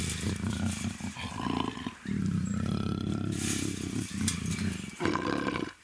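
Black leopard (female African leopard) in estrus making long, low moaning growls, an in-heat call, broken by short pauses about one and a half seconds in and near the end.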